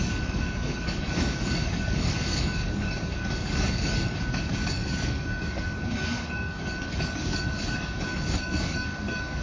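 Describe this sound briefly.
Freight cars of a slow manifest train rolling past over a grade crossing: a steady rumble of steel wheels on rail with clicking at the joints and a faint steady high tone underneath.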